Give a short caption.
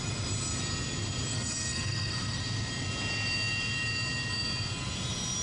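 Norfolk Southern diesel freight locomotives working upgrade, their deep engine drone slowly fading as double-stack container well cars roll past. High-pitched wheel flange squeal sounds throughout as the wheels grind around the tight curve.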